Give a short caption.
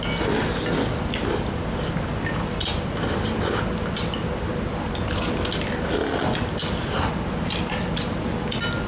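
Eating sounds: scattered chewing and lip-smacking, with light clicks of fingers and a spoon against plastic and glass bowls.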